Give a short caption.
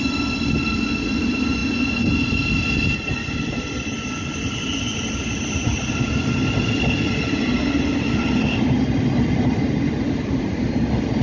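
Thameslink Class 700 electric multiple unit moving slowly past.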